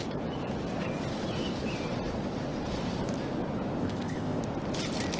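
Aluminium foil crinkling under hands as trout are laid on it, in short bursts at the start and again about four and a half seconds in, over a steady outdoor background hiss with a few faint bird chirps.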